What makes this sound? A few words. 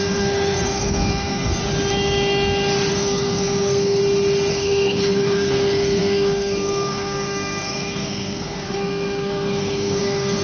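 CNC router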